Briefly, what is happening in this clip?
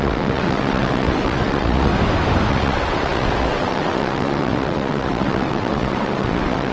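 Ocean surf washing on a beach: a steady wash of breaking waves that swells and eases slightly.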